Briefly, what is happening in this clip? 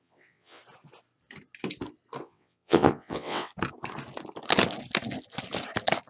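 Foil wrapping on sealed trading-card boxes crinkling and tearing as it is ripped open, in irregular rustling spells, with occasional thunks of the boxes being handled.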